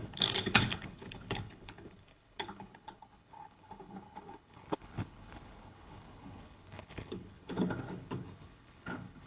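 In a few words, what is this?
plumbing tools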